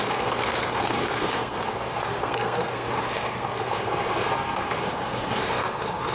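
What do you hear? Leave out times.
RipStik caster boards' polyurethane wheels rolling over asphalt: a steady rolling rumble with scattered sharp clicks and knocks from the boards.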